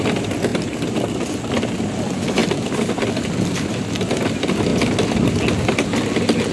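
Plastic pull wagon rolling over asphalt: a steady rumble of its wheels with many small rattling clicks.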